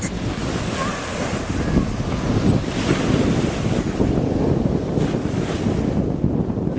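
Small sea waves breaking and washing up on the shore, with wind buffeting the microphone.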